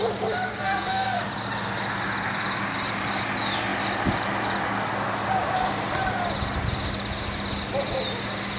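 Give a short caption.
Dawn birdsong.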